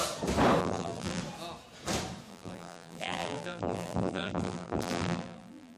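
Wrestlers' bodies hitting the ring mat: a run of heavy thuds and slams about half a second to a second apart, with the ring boards ringing briefly after each, mixed with shouting.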